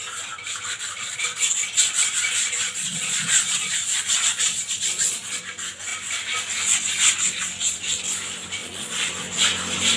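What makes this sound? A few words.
pot scrubbing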